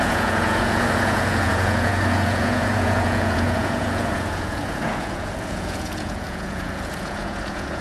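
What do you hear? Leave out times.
Heavy trucks' diesel engines running as the trucks pull away and manoeuvre, the engine note rising and falling several times with throttle and gear changes.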